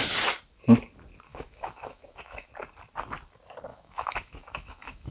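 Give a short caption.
Close-miked eating of soft instant noodles.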